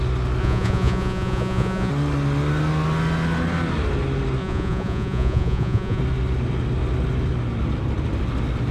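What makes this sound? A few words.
engine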